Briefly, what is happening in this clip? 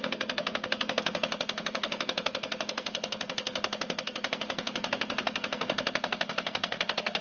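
Petter-type single-cylinder diesel engine running steadily with a rapid, even beat. It is under load, belt-driving a tube-well pump.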